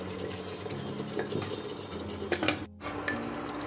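A spoon stirring and scraping thick mutton korma gravy in a pressure cooker pot as it fries in oil, with small knocks of the spoon against the metal. The sound cuts out briefly about three seconds in.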